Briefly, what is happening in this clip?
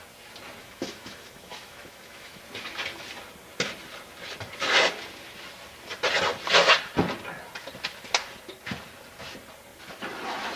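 Irregular scuffing and scraping of shoes and clothing on sandstone as people climb and squeeze through a narrow rock crevice.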